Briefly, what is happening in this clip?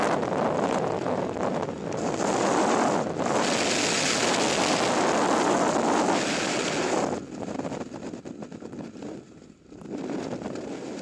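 Freefall wind rushing loudly over a helmet-mounted camera's microphone.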